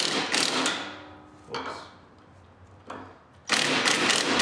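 Cordless impact driver hammering as it runs down a leaf-spring mounting bolt: it runs for about a second, stops, gives two short bursts, then hammers again through the last second.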